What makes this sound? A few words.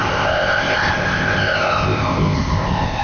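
siren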